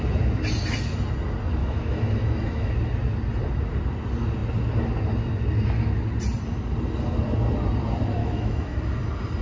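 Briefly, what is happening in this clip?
Amtrak Superliner bi-level passenger cars rolling steadily past at close range, a continuous rumble of wheels on rail.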